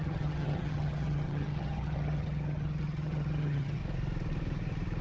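Triumph 400 motorcycle's single-cylinder engine running steadily at low road speed in third gear, pulling over a rough rocky track.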